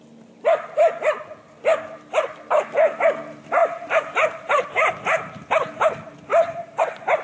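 Dog barking repeatedly in short, high-pitched barks, about two to three a second, starting just under half a second in.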